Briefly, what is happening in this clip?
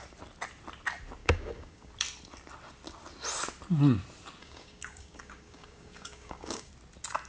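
A person chewing and biting into bakso meatballs, noodles and crunchy toppings close to the microphone: many small crunches and wet mouth clicks.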